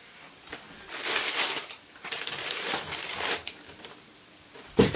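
Tissue paper rustling and crinkling in two stretches as a shoe is unwrapped and lifted out of a cardboard shoebox, with a short thump near the end.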